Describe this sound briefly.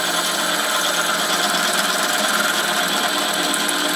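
CNC router spindle running steadily at low speed, turning a roll of aluminium foil against a rotary cutter blade that slits it, a steady hum and whine that grows slowly louder.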